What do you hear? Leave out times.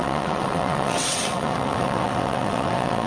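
Via Rail passenger train's stainless-steel cars rolling slowly past at close range, a steady rolling rumble with thin squealing tones from the wheels.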